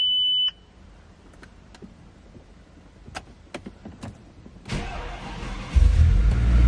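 A dashboard warning chime beeps once for about a second. About four and a half seconds in, the Audi RS6's 5.0-litre twin-turbo V10 cranks and catches about a second later, settling into a loud, steady idle. This is its first start after new PCV breather valves were fitted.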